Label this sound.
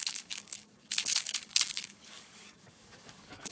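crinkling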